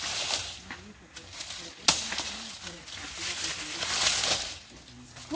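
Leaves and stalks of maize plants rustling in spells as they are pulled and cut at with a machete, with one sharp crack about two seconds in.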